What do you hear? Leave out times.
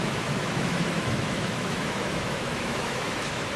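Steady, even hiss of an indoor pool hall's background noise, with no distinct sounds standing out.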